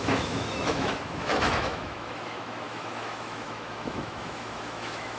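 Sliding doors of Enshu Railway train 2007F closing at a station stop: two thuds about a second apart, then the steady hum of the standing electric train.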